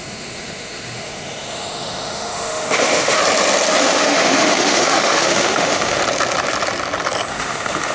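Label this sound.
RC airplane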